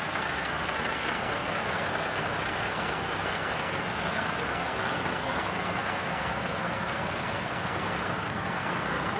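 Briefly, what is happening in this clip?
Vintage transit bus's diesel engine running steadily as the bus moves slowly.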